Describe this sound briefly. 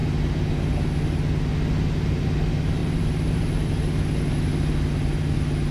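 Procharged 572 cubic-inch big-block Chevy V8 in a Pontiac GTO cruising at a steady, light throttle, heard from inside the cabin as a low, even drone with no revving.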